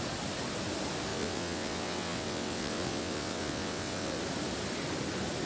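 Waterfall pouring down a rock slab into a pool: a steady, unbroken noise of falling water.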